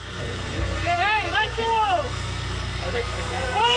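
Men on a boat deck shouting and exclaiming in excitement, over the low steady hum of the boat's engine. The voices swell again near the end as the shark breaks the surface.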